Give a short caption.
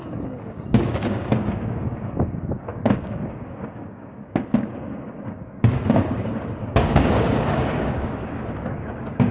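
Aerial fireworks display.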